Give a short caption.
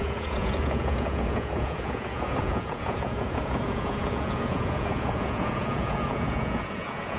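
Heavy diesel earth-moving machinery running steadily, with a strong deep engine hum and a few light metallic knocks.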